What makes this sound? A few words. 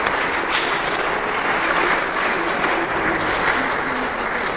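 applause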